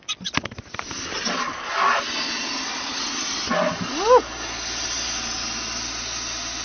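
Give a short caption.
Compressed air hissing steadily out of the sprinkler line's open drain valve, spraying the last water out of the pipe as the line is blown out for winter.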